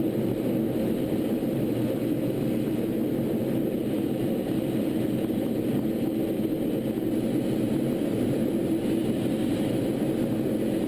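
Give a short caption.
Steady drone of engine and rushing-air noise aboard a T-38 Talon jet in level flight, from its twin J85 turbojets and the airstream. The sound stays even throughout, with no change in pitch or level.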